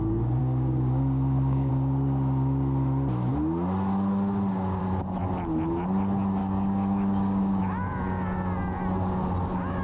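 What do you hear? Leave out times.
Jet ski engine running at speed, its pitch rising and falling with the throttle.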